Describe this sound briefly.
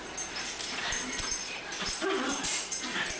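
Two Cairn terriers playing together.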